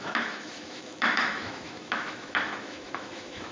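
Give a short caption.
Chalk writing on a chalkboard: a run of irregular sharp taps and short scratches as the letters go down, with brief pauses between words, over a faint steady hum.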